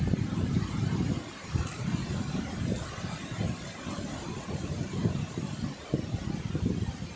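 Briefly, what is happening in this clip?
Wind buffeting the phone's microphone in irregular low rumbling gusts.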